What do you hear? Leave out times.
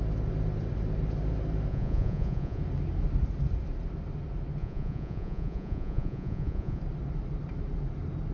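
Car on the move, heard from inside the cabin through a dashcam microphone: a steady low engine and road rumble.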